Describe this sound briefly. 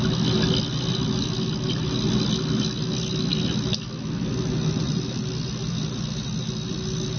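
Small ultrasonic cleaning bath running, a steady buzzing hum with a hiss from the water.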